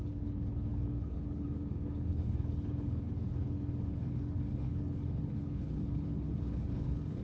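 Airbus A340-600 heard from inside the cabin while moving on the ground: its four Rolls-Royce Trent 500 engines give a steady hum over a dense low rumble.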